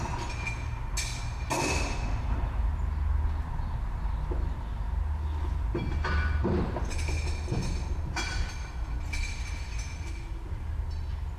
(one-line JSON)
{"title": "all the mornings of the ... - jul 27 2013 saturday 07:42", "date": "2013-07-27 07:42:00", "latitude": "46.56", "longitude": "15.65", "altitude": "285", "timezone": "Europe/Ljubljana"}